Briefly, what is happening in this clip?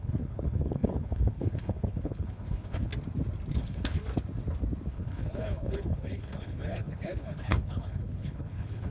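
Steady low rumble on a boat's deck, with scattered knocks and clanks of sampling gear being handled and faint voices in the background.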